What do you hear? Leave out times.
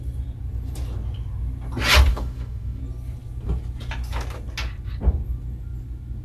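2006 Mac Pro 1,1 tower running with a steady low hum.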